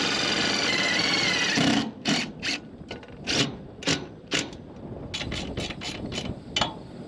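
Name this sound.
cordless drill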